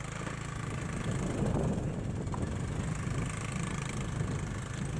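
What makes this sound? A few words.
motorcycle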